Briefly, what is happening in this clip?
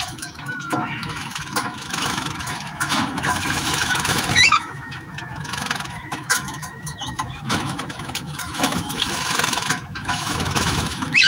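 Small aviary birds bathing in shallow water dishes: bouts of splashing and wing-fluttering, with a few short, sharp bird calls.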